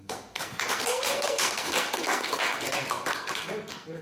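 Brisk hand clapping, about five claps a second, starting shortly after the cello falls silent and running until near the end, with a brief vocal sound about a second in.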